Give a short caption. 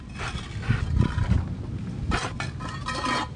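Steel mason's trowel and brick hammer striking and tapping bricks while a brick well lining is laid.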